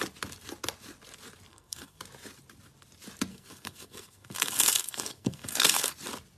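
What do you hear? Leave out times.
Thick purple slime being kneaded, stretched and pressed flat against a glass bowl by hand, crackling and popping with many small sticky clicks. There are four louder crackling bursts.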